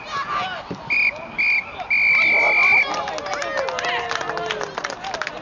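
Referee's whistle at a rugby match: three short blasts, then a long blast of about a second, with voices from players and spectators around them.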